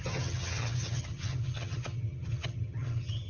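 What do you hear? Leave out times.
A steady low hum, with faint taps and rubs of a paint marker and fingertips on a canvas panel.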